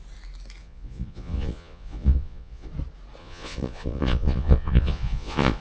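Scattered light clicks and knocks of handling, becoming busier and louder from about three and a half seconds in.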